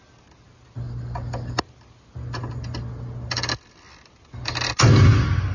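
A 24-hour mechanical dial timer being turned by hand, with a few faint ticks over a low hum. About five seconds in comes one loud sharp clack as a contactor switches over, the timer's contact having changed from one set to the other.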